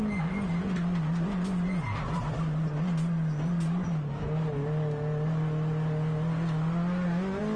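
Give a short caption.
Mitsubishi Lancer Evolution X's turbocharged 4B11 four-cylinder race engine, heard onboard under hard driving. The revs climb and fall with throttle and gear changes.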